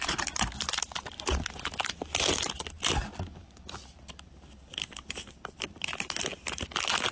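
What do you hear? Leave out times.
Gift packaging being handled and torn open.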